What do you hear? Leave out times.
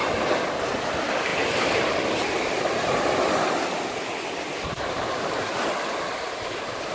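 Small sea waves breaking and washing up a pebble beach.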